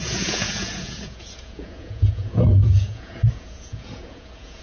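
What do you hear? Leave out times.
Calligraphy paper being handled and slid across the desk.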